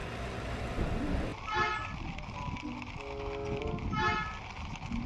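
Vehicle horn toots: two short blasts about two and a half seconds apart, with a lower tone sounding between them, over steady low noise.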